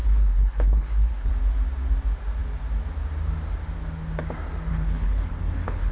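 Several sharp computer mouse clicks, spread unevenly, over a steady low rumble.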